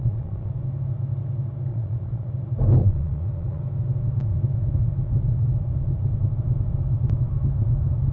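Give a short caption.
Steady low rumble.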